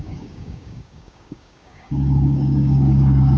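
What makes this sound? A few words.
car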